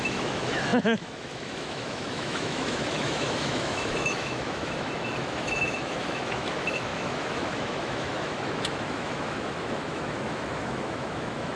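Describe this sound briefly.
Steady rush of a mountain stream's flowing water.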